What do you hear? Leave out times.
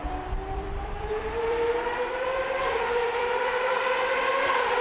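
Mercedes-AMG DTM race car's V8 engine under hard acceleration.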